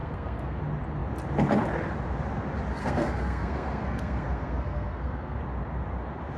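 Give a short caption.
Steady low rumble of road traffic, with a few short sharper sounds over it.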